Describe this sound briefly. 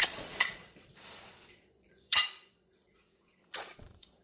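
Glock 17 BB pistol giving several sharp clicks and snaps at uneven intervals.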